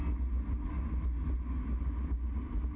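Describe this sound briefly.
1997 Ford Mustang Cobra's 4.6-litre DOHC V8 and road rumble heard from inside the cabin while driving.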